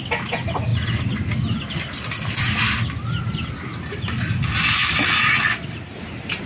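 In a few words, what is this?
dry leaves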